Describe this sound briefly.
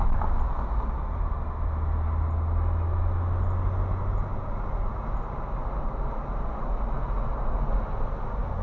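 Road and engine noise inside a moving car, picked up by a dashcam: a quieter hum while waiting in traffic.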